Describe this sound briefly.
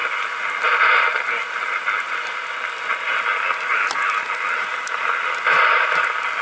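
Radio receiver putting out steady static hiss with no transmission coming through.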